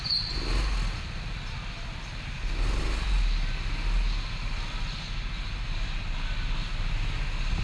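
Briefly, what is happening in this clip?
Go-kart engine running under the rumble and rattle of an onboard camera as the kart laps, its pitch rising and falling several times.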